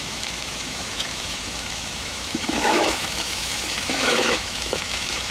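Crab stir-fry sizzling in a blackened iron kadai while a metal spatula stirs and turns it, with two louder scraping strokes about three and four and a half seconds in.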